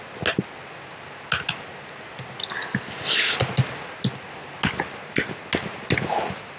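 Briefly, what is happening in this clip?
About fifteen sharp, irregular clicks and taps of fingers handling the recording device close to the microphone.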